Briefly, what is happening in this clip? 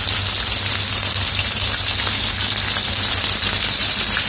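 Oil sizzling steadily around a whole masala-coated fish shallow-frying in a wide, flat iron pan, with faint scattered crackles.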